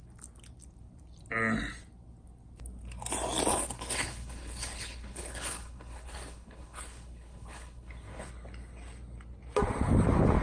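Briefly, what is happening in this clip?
Crunchy cereal being chewed with the mouth close to the microphone, a run of crisp crackles.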